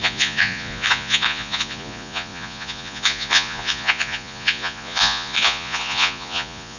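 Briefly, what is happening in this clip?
Boiled shellfish shell being cracked and snapped apart by hand: a string of sharp, irregular cracks and clicks.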